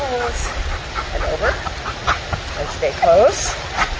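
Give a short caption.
A Golden Retriever's soft vocal sounds and panting mixed with a low human voice, heard as a handful of short rising-and-falling calls, over intermittent wind rumble on the microphone.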